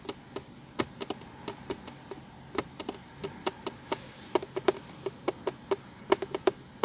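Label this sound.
clicking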